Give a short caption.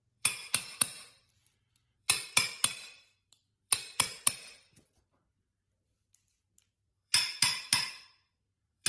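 Hammer tapping a carpet edge down into the gap along the tack strip at the tile.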